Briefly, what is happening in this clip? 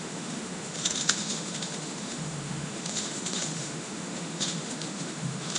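Light clicks and rattles from handling a small spotted bass and working a jerkbait's hooks free of its mouth.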